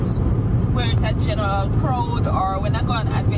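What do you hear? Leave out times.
A woman talking inside a moving Suzuki car, over a steady low drone of road and engine noise in the cabin.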